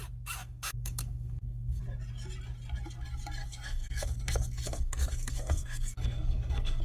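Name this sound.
whisk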